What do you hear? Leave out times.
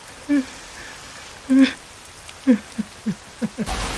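A man sobbing and crying out in short, broken cries with pauses between them.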